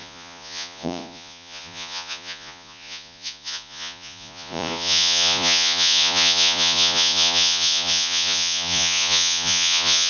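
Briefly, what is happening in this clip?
Hand wet-sanding a steel sword blade with an abrasive block, in rapid back-and-forth scraping strokes.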